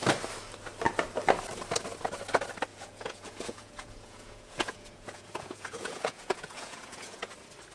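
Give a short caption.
Thin pastry dough being stretched by hand on a wooden table: irregular soft pats, taps and rustles as the sheet is lifted, dropped and its edges pulled out.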